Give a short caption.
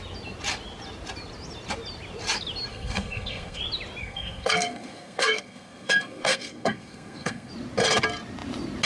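A mattock blade chopping into roots and earth.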